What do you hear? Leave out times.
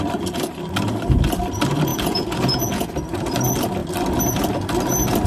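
Sewing machine running, stitching a zipper onto screen mesh.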